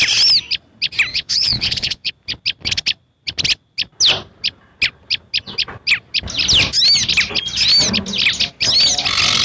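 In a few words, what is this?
bird calls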